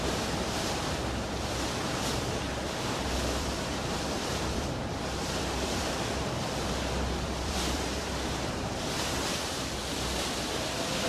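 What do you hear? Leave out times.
Steady rush of wind and sea water around a motorboat at sea, with wind buffeting the microphone and a faint steady hum underneath.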